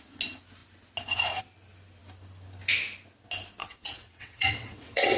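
About seven short clinks and knocks of kitchenware against a nonstick pan on the stove while a little sunflower oil is added, some ringing briefly.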